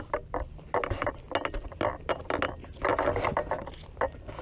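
Footsteps crunching through dry leaves and pine needles: irregular clusters of crackles, a few each second.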